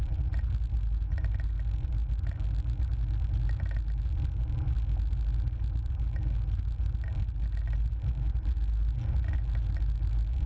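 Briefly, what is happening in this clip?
Wind rush and road rumble from a cyclocross bike being ridden, picked up by a GoPro on a handlebar mount: a loud, steady low rumble.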